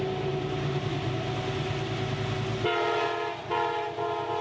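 Amtrak passenger train rumbling steadily as it comes through the station. About three seconds in, its locomotive's multi-tone horn sounds, broken into a few blasts.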